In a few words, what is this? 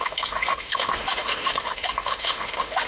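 dog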